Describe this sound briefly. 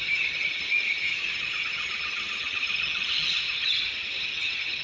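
Forest ambience: a steady high hiss with a thin continuous insect whine, and many short high bird chirps and call notes scattered throughout.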